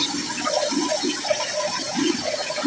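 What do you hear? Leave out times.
Bathroom tap running into a sink, a steady hiss of water with irregular splashes as lathered face wash is rinsed off the face.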